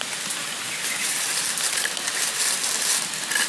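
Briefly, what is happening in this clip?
Whole raw pig hearts being pushed and slid along a bamboo skewer by hand.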